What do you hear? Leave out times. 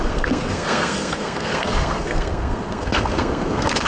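Small mountain trout stream running over rocks, a steady rush of water.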